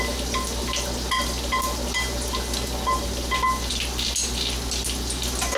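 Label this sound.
pot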